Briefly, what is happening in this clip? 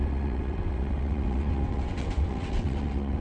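Interior sound of a 2005 Scania CN94UB Omnicity single-deck bus on the move.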